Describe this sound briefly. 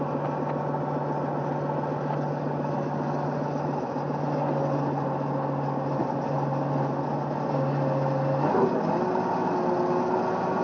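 Old track loader's engine running steadily.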